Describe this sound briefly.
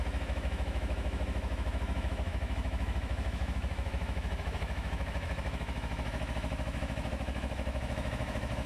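A 2009 Kawasaki Ninja 250's carbureted 249 cc parallel-twin engine idling steadily.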